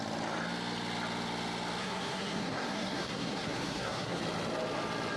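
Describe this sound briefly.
Engine of an Ammann SV 12 ride-on tandem roller running steadily, its pitch shifting a few times as the roller is driven about.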